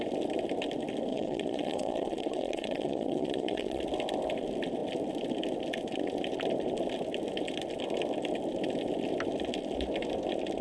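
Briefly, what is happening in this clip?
Underwater noise picked up by a hydrophone near a pier: a steady, machine-like drone with a dense, fast crackle of tiny clicks over it.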